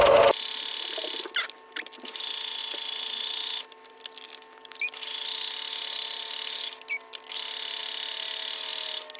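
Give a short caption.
Pfaff electric sewing machine sewing a straight stitch through felt, running in short bursts with pauses as the fabric is guided.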